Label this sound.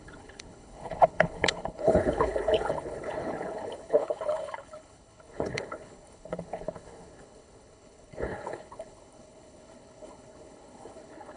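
water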